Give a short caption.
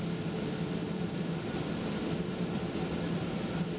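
Automatic car wash machinery heard from inside the car: a steady, loud drone with a hum.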